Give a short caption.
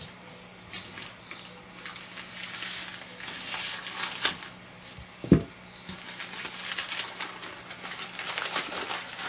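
Plastic postal mailer crinkling and rustling as it is handled and torn open by hand, with small plastic bags of screws being pulled out. A few sharp knocks stand out.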